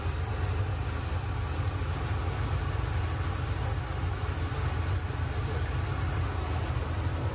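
Coin-operated rice milling machine running steadily with a low motor hum, milling unpolished brown rice as it drains from the hopper.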